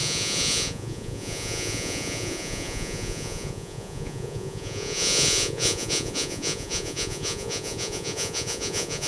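A man's faint breathing for a pranayama: one long, slow breath in and then out, followed from about five and a half seconds in by rapid breath-of-fire breathing, short forceful pumps at about three a second.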